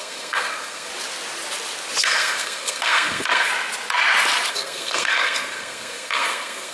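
Long wooden garrote staffs striking each other in Canarian stick-fighting sparring: sharp wooden clacks with a short ring. One comes about half a second in, then about nine more follow in quick, irregular succession.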